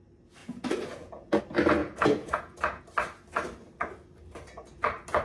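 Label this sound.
knife chopping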